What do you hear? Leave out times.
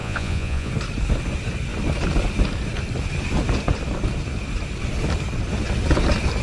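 Mountain bike running down a dirt forest trail, recorded from the handlebars: the rumble of the tyres on the ground and the rattle of the bike, with occasional knocks over bumps, wind noise on the microphone, and a steady high whine underneath.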